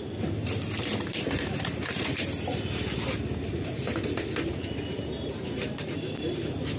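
Crinkling and crackling of a TV's thin plastic backlight reflector sheet as it is handled and lifted at its edge. The crackling is densest about a half to three seconds in, then thins to a few scattered clicks.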